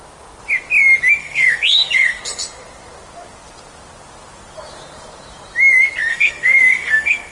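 A songbird singing two short phrases of quick chirping notes, some sliding up in pitch, about five seconds apart, over a faint steady background.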